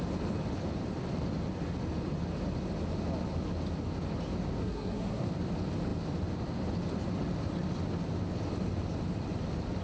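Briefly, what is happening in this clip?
Airbus A320 cabin noise at a window seat over the wing, jet engines at high thrust for the takeoff roll: a loud, steady low rumble of engines and runway that holds level throughout.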